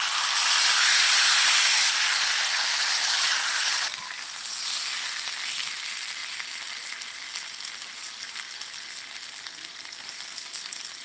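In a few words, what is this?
frying steak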